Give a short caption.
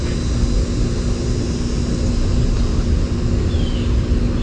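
Backyard ambience.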